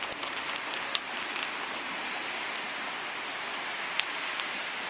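Heavy cloudburst rain: a dense, steady hiss, with sharp drops clicking close by, most thickly in the first second or two and only now and then after that.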